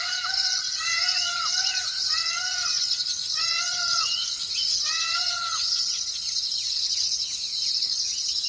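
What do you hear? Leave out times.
Steady, high-pitched shrilling of a night insect chorus of crickets.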